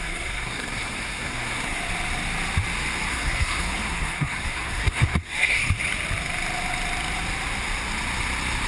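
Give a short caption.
Go-kart motor heard from on board at speed, its pitch rising and falling again and again as it accelerates and slows. Wind and rattle on the kart are mixed in.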